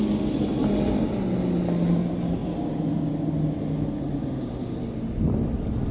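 Center-console motorboat's engine running past, a steady hum that drops slightly in pitch about one and a half seconds in and fades out near the end.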